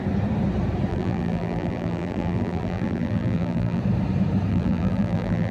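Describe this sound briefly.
A moving vehicle's engine and tyre noise heard from inside the cabin: a steady low rumble.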